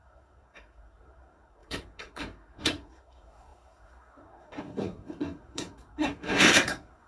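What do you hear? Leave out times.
Steel scriber scratching along the edge of a sheet-steel patch panel held against the car body, marking out the cut line. It comes in short separate scrapes.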